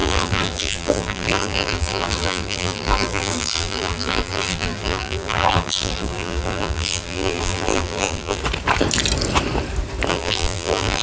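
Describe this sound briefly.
Close-miked eating: chewing with many sharp crunches of crisp fried food.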